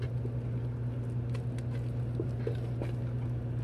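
A wooden spoon stirring thick mashed potatoes in a pot, giving scattered soft scrapes and light taps against the pot, over a steady low hum.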